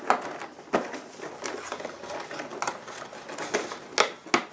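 Cardboard advent calendar being handled: an irregular run of clicks, taps and scrapes as a cardboard door is worked open.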